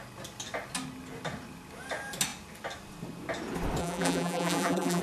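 Hornby 00 gauge live steam locomotive reversing along the track: scattered light clicks and ticks of its wheels and running gear, with a steady steam hiss building from about three and a half seconds in.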